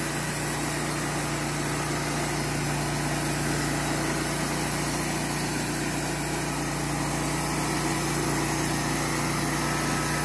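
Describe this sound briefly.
Wood-Mizer portable band sawmill running, its gasoline engine at steady speed while the band blade saws through a cedar cant.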